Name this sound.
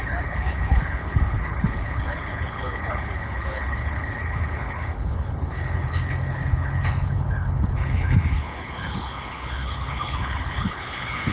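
wind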